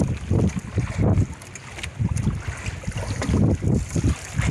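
Wind gusting on the microphone in irregular low rumbles, over sea water splashing.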